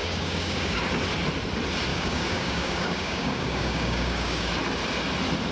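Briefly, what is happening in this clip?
Steady rush of water churning in a snow channel, with heavy diesel machinery running low underneath and wind buffeting the microphone.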